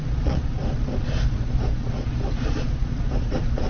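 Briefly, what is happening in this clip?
2H graphite pencil scratching across drawing paper in many short, quick sketching strokes.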